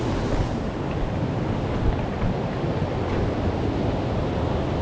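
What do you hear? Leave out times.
Fast-flowing river rapids rushing over rocks, a steady, loud wash of water.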